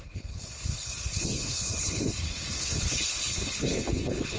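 Steam hissing from the steam locomotive T251 as it runs in. The hiss strengthens about one and a half seconds in and eases near the end, over a low, irregular, gusty rumble.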